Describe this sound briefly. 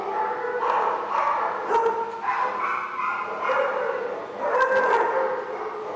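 Several dogs barking and yipping at play, their calls overlapping at different pitches.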